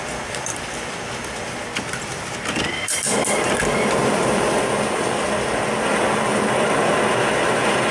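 Handheld dab torch lit with a few sharp clicks about two and a half seconds in, then a steady flame hiss as it heats the nail of a glass dab rig.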